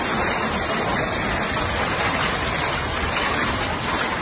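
Hailstorm: hail and rain falling hard and steadily, a dense hiss of countless impacts.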